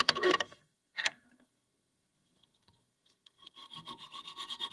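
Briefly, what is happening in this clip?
Hacksaw cutting through a softwood block.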